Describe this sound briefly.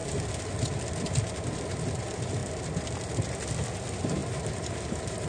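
Steady low rumble of tyres and engine inside the cabin of a 2013 Ford Taurus SHO rolling over an icy road, with a few faint ticks.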